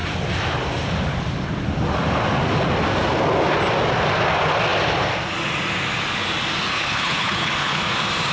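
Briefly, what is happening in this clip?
Embraer E-Jet twin-engine airliner landing and rolling out.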